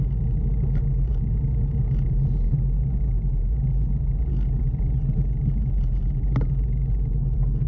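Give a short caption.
Steady low rumble of a bicycle rolling along a wooden plank boardwalk, with faint ticks and rattles scattered throughout.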